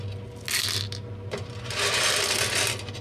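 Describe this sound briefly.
Dried chickpeas and pinto beans clattering into a plastic colander as they are dropped and poured in by the handful.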